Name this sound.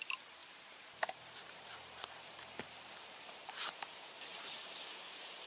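insects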